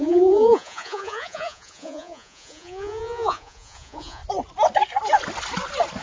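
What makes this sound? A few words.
water splashing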